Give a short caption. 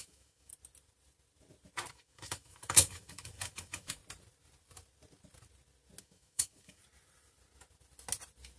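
Irregular clicks and taps of small screws and a screwdriver against a laptop's plastic base as the screws are fitted back in, with a few sharper knocks scattered through.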